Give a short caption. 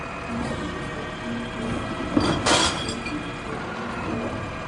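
Automated side-loader garbage truck running, its hydraulic arm whining as it lifts a wheeled bin and tips it into the hopper.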